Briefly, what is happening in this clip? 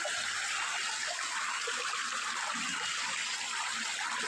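Shallow rocky stream trickling steadily over stones, growing slightly louder, with a few faint clicks and small splashes as hands grope under the stones in the water.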